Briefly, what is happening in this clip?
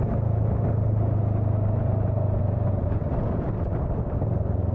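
Motorcycle engine running steadily under way, heard from the handlebars. The engine note dips and steps in pitch several times as the bike slows and picks up speed again.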